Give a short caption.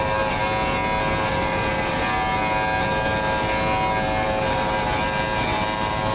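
Electric shaver buzzing steadily at an even pitch as it is passed over a stubbled scalp to shave the head.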